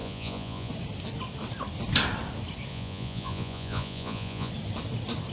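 Chickens clucking in short, scattered calls over a faint steady background, with one louder call about two seconds in.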